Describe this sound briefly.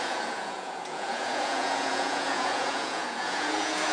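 1991 Hoover Turbopower 1 Freedom upright vacuum cleaner running steadily while being pushed over a carpet mat.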